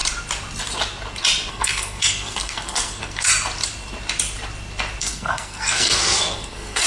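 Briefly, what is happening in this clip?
Close-up eating sounds of someone chewing cooked chicken.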